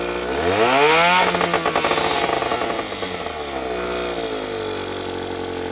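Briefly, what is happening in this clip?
3 hp Johnson two-stroke outboard motor starting: a few short rattles.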